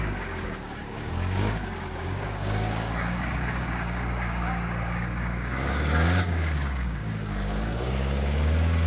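A lifted four-wheel-drive's engine revving as it drives through muddy water, the pitch rising and falling several times as the throttle is worked, with the tyres splashing through the mud.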